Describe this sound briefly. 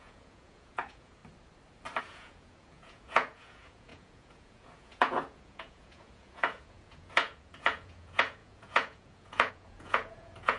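Kitchen knife chopping radish on a wooden chopping board.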